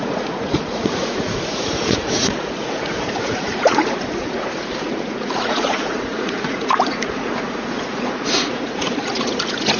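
Shallow river water trickling and lapping around legs and a gill net as small fish are shaken and picked out of the net by hand. A few short sharp clicks break through, the loudest about two and a half seconds in.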